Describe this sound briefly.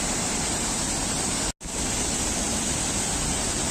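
Artificial rock waterfall cascading into a pond: a steady rush of falling water that grows louder as it is approached.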